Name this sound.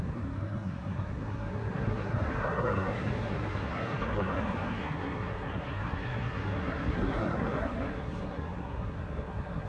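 jet airliner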